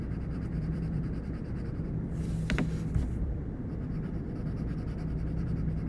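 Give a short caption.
Pencil scratching on paper in steady back-and-forth shading strokes.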